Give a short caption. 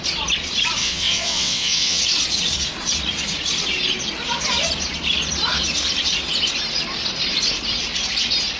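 A flock of small aviary birds chirping and twittering continuously, many short high calls overlapping.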